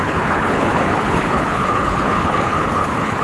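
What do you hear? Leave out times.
Subway train running on the tracks: a steady, loud rumble with a faint high wheel squeal that comes and goes.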